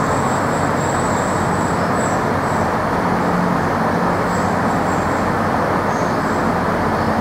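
Steady background hiss, with a faint high chirping near the top of hearing that comes and goes.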